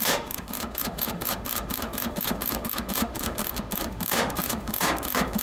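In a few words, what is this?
ratchet wrench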